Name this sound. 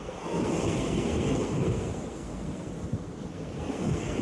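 ocean waves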